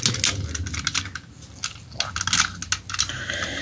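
Light plastic clicks and taps from a Masterpiece Grimlock action figure being handled as its clear plastic sword is fitted into its hand. One sharper click comes about half a second in.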